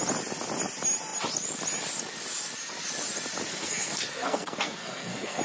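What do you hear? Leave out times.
Cordless drill running with a high-pitched motor whine as it bores into wooden blocks. It speeds up and slows down several times, with short stops and a few sharp clicks between holes.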